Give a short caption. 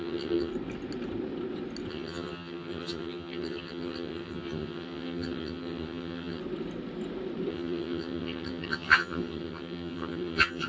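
Bicycle being ridden along a smooth asphalt cycle path: steady tyre and drivetrain noise, with scattered sharp clicks and rattles from the bike.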